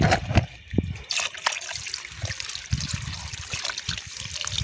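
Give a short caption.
Tap water running and splashing onto salt-brined napa cabbage leaves in a plastic tub as hands rub and slosh the leaves to rinse the salt off, with irregular wet splashes.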